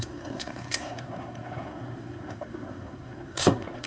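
Hand ratcheting crimp tool crimping a BNC connector's metal ferrule onto RG-58 coax: a few clicks in the first second as the handles are squeezed, then one loud snap about three and a half seconds in as the tool releases and its jaws spring open.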